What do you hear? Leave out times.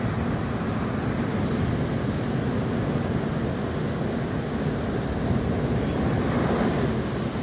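Heavy storm surf at a spring high tide, breaking against a sea wall and washing across a flooded slipway, with wind buffeting the microphone.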